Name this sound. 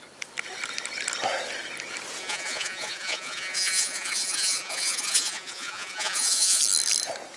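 fishing reel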